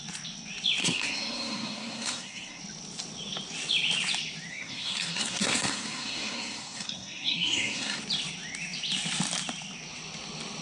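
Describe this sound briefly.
A shovel digging into pine straw and soil: scattered scrapes and chops.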